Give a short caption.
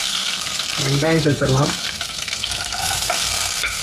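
Hot oil in a nonstick pan crackling with scattered pops as spices temper.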